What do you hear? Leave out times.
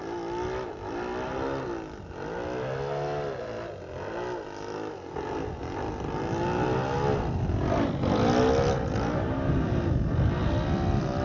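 RC aerobatic model plane's motor and propeller whining overhead, the pitch rising and falling again and again with throttle changes and passes.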